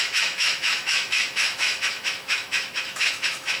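Steady rhythmic shaker-like rattling, about four shakes a second, light and hissy.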